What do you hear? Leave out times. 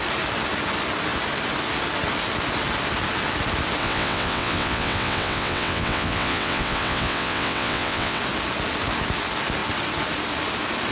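Portable band sawmill running, its band blade cutting lengthwise through a eucalyptus log.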